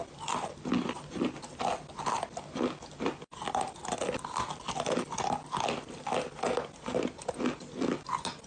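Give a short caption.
Wet Ural clay being bitten and chewed.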